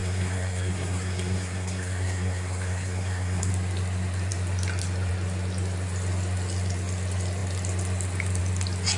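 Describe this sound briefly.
Gram-flour pakoras deep-frying in hot ghee.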